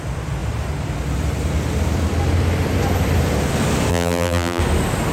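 Low, steady rumble of road traffic, with a heavy vehicle's engine hum underneath, growing louder over the first couple of seconds.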